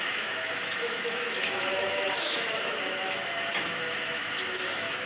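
Curry leaves and round red chillies sizzling in hot oil in a steel frying pan over a high gas flame: a steady frying hiss, the tempering (tarka) for the dal. A short, sharper burst about two and a half seconds in.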